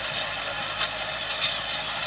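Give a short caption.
Farm tractor's engine running steadily under load as it tills dry soil.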